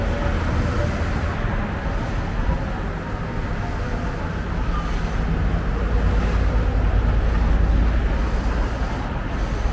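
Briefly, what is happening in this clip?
Outdoor town ambience.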